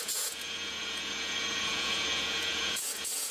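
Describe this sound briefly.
Pneumatic air ratchet running as it turns the nut on a threaded jacking stud, pushing a compressor's shaft seal housing off. It runs in long spells, broken by short stops with a brief hiss of air.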